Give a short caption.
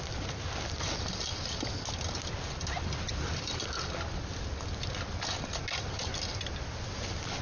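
Tall grass and leaves rustling as they are brushed and pushed aside: a run of short, crisp crackles over a low steady hum.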